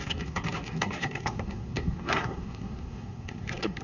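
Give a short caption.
Metal clicking and rattling as a hydraulic floor jack is handled and set under the car's side.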